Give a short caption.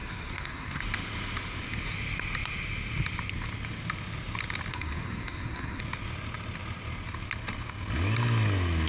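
Kawasaki Ninja sportbike's inline-four engine ticking over quietly.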